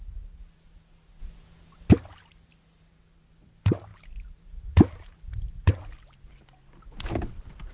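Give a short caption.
A dozen or so sharp, irregularly spaced knocks and clunks of fishing gear handled in a small boat.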